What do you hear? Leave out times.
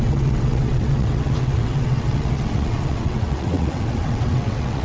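Dodge Challenger's HEMI V8 idling steadily, breathing through an open-element cold air intake.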